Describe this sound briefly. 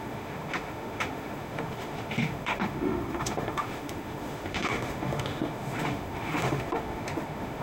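Scattered clicks and knocks of cables and plugs being handled and pushed into the jack sockets of a Behringer PMP4000 powered mixer.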